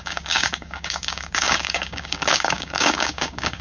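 Foil wrapper of a hockey trading-card pack crinkling and tearing as the pack is opened and the cards are handled, in several loud rustling bursts.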